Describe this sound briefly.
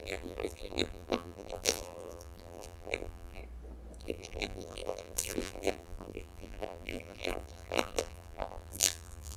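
Close-miked chewing and wet mouth sounds of soft, cream-filled roll cake being eaten: many small sticky clicks and smacks.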